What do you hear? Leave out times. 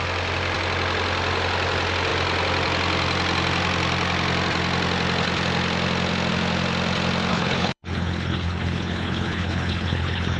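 A 1948 Ford 8N tractor's four-cylinder flathead engine runs steadily under a PTO-driven finish mower while mowing, with a broad rushing noise over the engine note.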